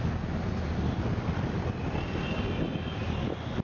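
Steady low engine and road rumble heard from inside a moving Hindustan Ambassador taxi in dense city traffic, with a faint high tone a couple of seconds in. The sound drops out briefly just before the end.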